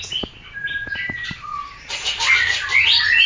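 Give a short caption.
A live rat squeaking in distress while held in a cat's jaws: two bouts of high, jittery squeaks.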